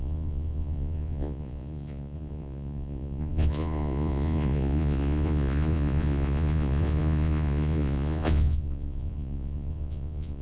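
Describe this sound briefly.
Steady low rumble of an idling vehicle engine.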